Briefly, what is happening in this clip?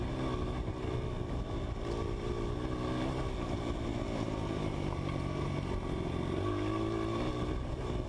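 Dirt bike engine running hard on a trail, the revs climbing and dropping again and again as the throttle is worked and gears change. Heard from a helmet-mounted camera.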